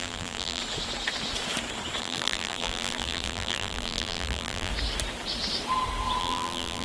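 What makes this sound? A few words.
bird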